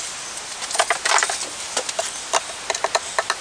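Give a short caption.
Small metal camp-stove parts clicking, tapping and scraping as they are handled and fitted together by hand, with a screwdriver turning a screw into the stove's tank.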